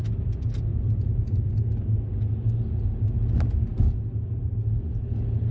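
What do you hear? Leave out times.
Steady low rumble of a car's engine and tyre noise heard from inside the cabin while driving, with a few faint clicks and rattles.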